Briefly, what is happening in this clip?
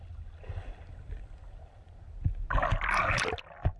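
Muffled underwater water noise on a camera in a waterproof housing: a steady low rumble with irregular gurgles and knocks.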